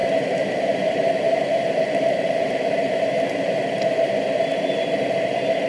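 Steady whirring background noise with a constant hum, unchanging throughout.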